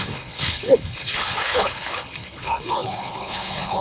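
A cast net landing on the lake water with a brief, soft splash near the start, followed by faint voices.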